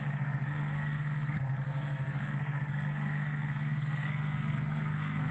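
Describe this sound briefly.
Extra 330SC aerobatic plane's six-cylinder Lycoming engine and propeller at full take-off power.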